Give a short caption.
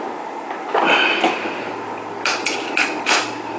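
Metal bolts in a gaming chair's backrest-to-seat bracket being tightened by hand: a string of small, irregular metallic clicks and scrapes.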